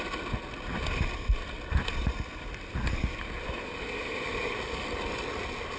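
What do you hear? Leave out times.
Downhill longboard wheels rolling on asphalt with wind rush, a steady rumble that grows gradually louder as the boards gain speed.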